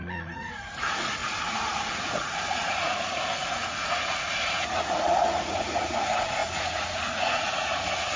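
Hose spray nozzle blasting a steady jet of water onto a plastic toy car. It starts about a second in and cuts off suddenly near the end.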